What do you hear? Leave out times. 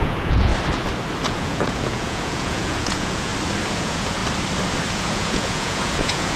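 Steady rushing of flowing water.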